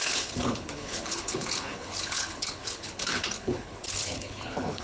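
Dry hazelnut shells rattling and clattering as a hand scoops through them in a wooden bowl and drops them into a stainless steel teapot. A run of light clicks, busiest in the first second.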